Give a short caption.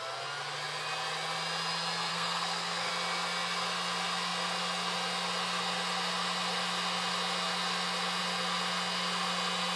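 Electric heat gun switched on.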